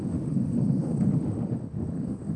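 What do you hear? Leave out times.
Gusty wind rumbling on the microphone, under the drone of radio-controlled model airplanes flying overhead.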